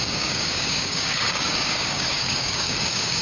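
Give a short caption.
Steady rush of a creek's running water, with a few sharp clicks.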